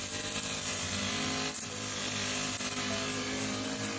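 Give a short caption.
Motor grass cutter's small engine running, its pitch shifting up and down.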